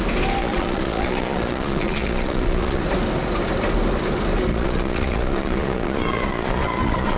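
Steady street noise heard while riding a bicycle through the city: an even low rumble with no single event standing out.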